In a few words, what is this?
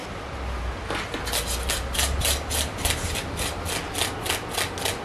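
fish scaling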